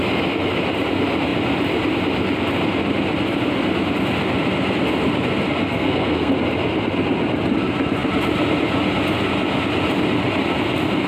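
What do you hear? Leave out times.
Passenger train running steadily at speed: a continuous loud rumble of wheels on rail and the rattle of the carriage, heard beside a carriage door. The train is inside a tunnel for the later part.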